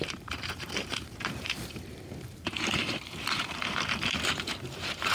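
Plastic pony beads clicking and rattling faintly as a hand stirs through them in a cardboard box, with a brief lull just past the middle.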